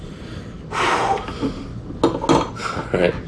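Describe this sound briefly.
Solid-metal army-man bottle opener clicking against the crown cap of a glass beer bottle as it is fitted and levered.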